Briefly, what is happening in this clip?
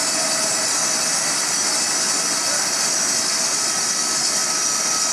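Big sawmill bandsaw cutting a huge slab off a log: a loud, steady mechanical run with a high whistling whine over a dense hiss.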